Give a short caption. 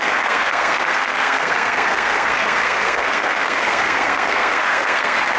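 Theatre audience applauding.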